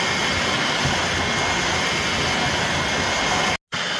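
A 3D printer running mid-print: a steady whir of its fans and motors with a faint high whine. It cuts out for a split second near the end, then the same steady whir comes back.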